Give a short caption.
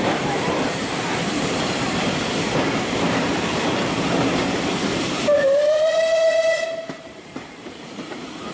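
Steady running noise of a heritage train heard from on board.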